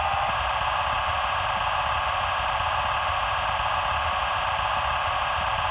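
Air-compressor sound of an ÖBB class 1041 electric locomotive, recorded on the real locomotive, played by a PIKO H0 model's SmartDecoder 4.1 Sound through its small onboard speaker. It is a steady, even running noise with almost no bass.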